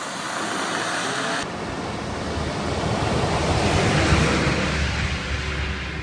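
Vehicles driving through a flooded street, their tyres throwing up water in a continuous splashing wash: first a car, then, after an abrupt change, a truck whose wash swells to its loudest about three and a half seconds in and fades away.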